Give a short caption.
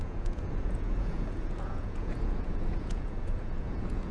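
A spatula working canned pumpkin out of a can into a stainless steel pot.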